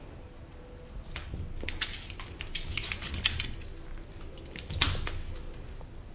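A cat's claws and paws scrabbling and clicking on a wooden floor as it chases a laser dot, in a quick flurry of small clicks about one and a half seconds in and a louder scramble about four and a half seconds in.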